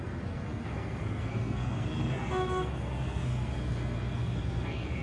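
Street traffic noise: a steady low rumble of passing vehicles, with a short car horn toot about two and a half seconds in.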